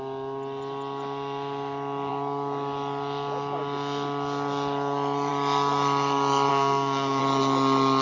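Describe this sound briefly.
Large-scale RC Hawker Sea Fury model's engine running in flight.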